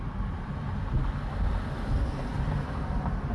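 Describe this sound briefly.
Steady low rumble of road and engine noise inside a car's cabin in slow, heavy highway traffic.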